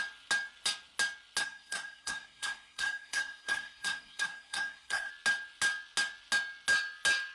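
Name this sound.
hammer on anvil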